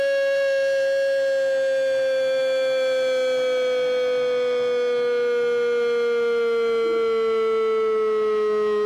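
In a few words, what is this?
commentator's voice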